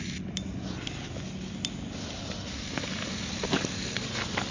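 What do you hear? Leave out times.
Small Category 1 ground fireworks burning: a steady hissing sizzle of fuse and sparks.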